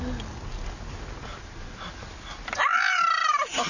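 Low rumble of a car cabin on the move, then about three seconds in a short, loud, warbling groan that sounds like Chewbacca.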